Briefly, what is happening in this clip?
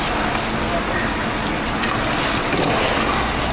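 Sticky rice cake (biko) sizzling with a steady low hiss in the pot on a low flame, with a few light taps and scrapes of a wooden spatula against the pot and tub as it is scooped out.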